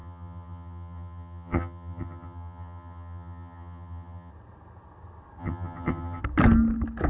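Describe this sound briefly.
Underwater sound through a speargun-mounted camera: a faint steady hum.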